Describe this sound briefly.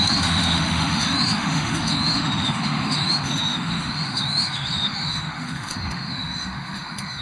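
Birds screeching at night.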